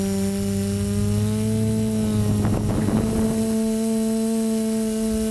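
Quadcopter's electric motors and propellers buzzing steadily, heard through its onboard camera, the pitch rising slightly about one and a half seconds in.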